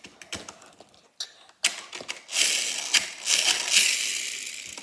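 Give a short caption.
Plastic clicks and ratchet-like snaps of a Bumblebee Transformers toy's joints and panels being twisted by hand.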